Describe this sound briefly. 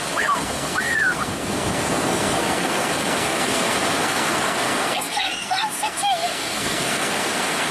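Sea surf breaking and washing up the beach, a loud steady rush that swells with each wave.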